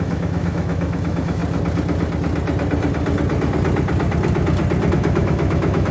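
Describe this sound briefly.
Engine of a small self-propelled concrete mixer vehicle running steadily with a fast, even chugging beat.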